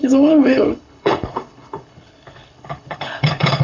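Dishes being handled: a sharp knock about a second in, a few light clinks, then a denser clatter near the end, as a gelatin aspic is worked loose from its mold. A short vocal sound comes first.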